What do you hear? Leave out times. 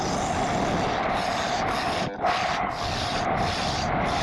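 Homemade belt-driven wood lathe running with a steady hum while a hand-held turning tool cuts the face of a spinning wooden bowl blank.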